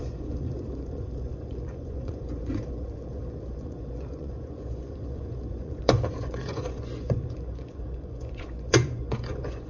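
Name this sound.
ladle and pot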